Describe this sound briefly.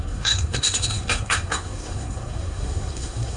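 Butter with pav bhaji masala sizzling gently in a frying pan.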